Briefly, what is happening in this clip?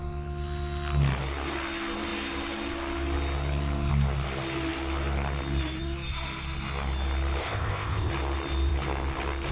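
Electric RC helicopter (Compass Atom 6HV with a Kontronik brushless motor) flying aerobatics: rotor blades whooshing with a steady high motor whine, mixed with wind buffeting the microphone.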